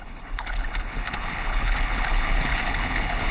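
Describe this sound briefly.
Downhill mountain bike descending a dry dirt trail at speed: a steady rush of wind on the helmet-mounted microphone and tyre noise, with the bike rattling and a few sharp knocks from bumps.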